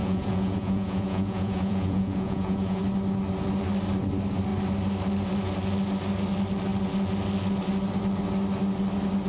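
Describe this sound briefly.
Blade 350 QX quadcopter's four brushless motors and propellers buzzing steadily, heard close up from the camera on board.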